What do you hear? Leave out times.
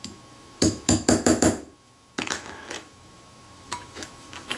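Quick clusters of light, sharp metallic clicks and taps as a pin punch and small steel parts are worked against a Braun Paxette camera body to free its tension pin, with near silence between the clusters.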